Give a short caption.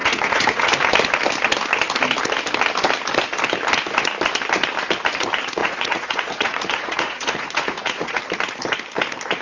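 Audience applauding, many hands clapping at once.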